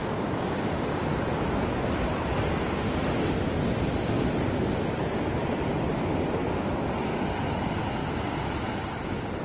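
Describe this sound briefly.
Ocean surf: small waves breaking and whitewater washing toward shore in a steady rush, with some wind on the microphone.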